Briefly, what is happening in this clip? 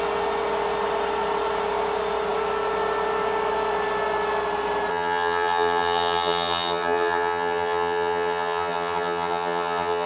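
CNC router table's router motor running steadily at high speed while its bit cuts a slot in plywood.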